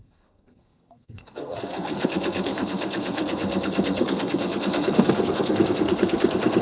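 Pfaff sewing machine stitching fast during free-motion quilting: the needle runs steadily through the quilt layers while the quilt is guided by hand under a darning foot. It starts suddenly about one and a half seconds in after a few faint clicks, and grows slightly louder as it goes.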